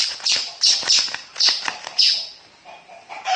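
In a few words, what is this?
weaver bird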